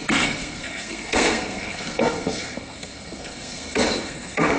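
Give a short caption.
Butchering on a wooden chopping block.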